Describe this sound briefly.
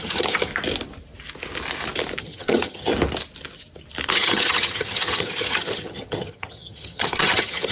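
Hands crushing blocks of SPRI gym chalk mixed with purple Holi powder: irregular crunching and crumbling as the chunks are squeezed apart, with sharp snaps now and then as harder pieces break.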